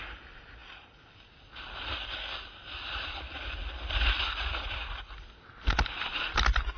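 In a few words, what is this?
skiing on snow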